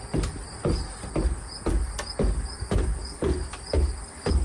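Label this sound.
footsteps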